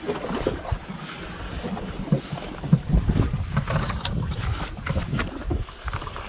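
Wind buffeting the microphone in gusts, over small waves lapping against jetty rocks, with scattered light knocks and scrapes of handling.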